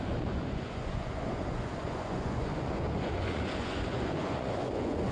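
Ocean swell surging and washing over a rock ledge, a steady rushing wash that swells a little about four and a half seconds in, with wind buffeting the microphone.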